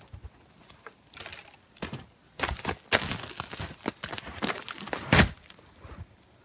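Footsteps crunching in packed snow, an irregular series of short crunches, louder near the middle as the walker passes close by.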